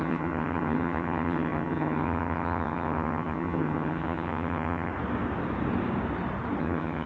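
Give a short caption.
Outdoor ambience: a steady rush of noise.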